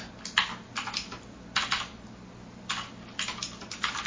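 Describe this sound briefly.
Typing on a computer keyboard: irregular key clicks, singly and in short runs with pauses between, over a faint steady low hum.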